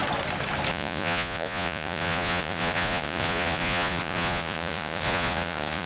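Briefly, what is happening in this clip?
Small vintage stationary engines running at idle with a steady mechanical beat and occasional sharp clicks.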